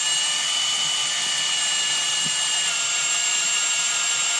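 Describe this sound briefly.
Electric drill enlarging the holes in a winch wiring harness's end terminals so they fit over the battery bolts.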